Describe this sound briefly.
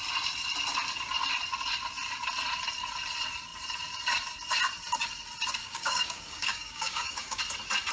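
Rancilio Silvia steam wand steaming milk in a stainless steel pitcher: a steady hiss with a high, even screech.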